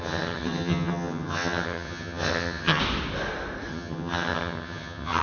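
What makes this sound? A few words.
heavy breathing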